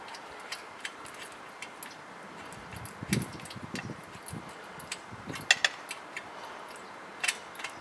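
Socket wrench ratchet clicking lightly in short, irregular runs while an already-loosened bolt is unscrewed from a motorcycle frame, with a few soft knocks around the middle.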